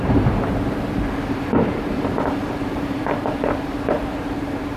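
Distant aerial fireworks: the boom of a shell burst dying away at the start, a sharper bang about one and a half seconds in, then a scatter of smaller pops over the next two seconds.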